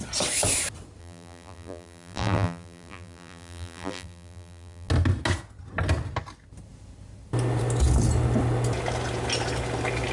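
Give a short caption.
Kitchen sounds of cooking prep.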